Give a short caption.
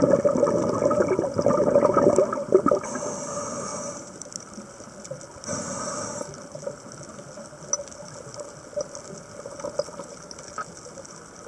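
Scuba diver breathing underwater through a regulator: three long bursts of exhaled bubbles, with short hisses from the regulator on the in-breaths between them.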